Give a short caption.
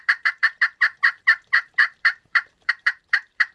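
Slate-over-glass pot turkey call played with a corn cob striker.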